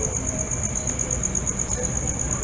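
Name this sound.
cricket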